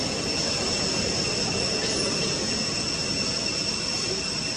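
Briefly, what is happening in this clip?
Steady outdoor drone of cicadas, two high steady tones held without a break, over a low rumbling background noise.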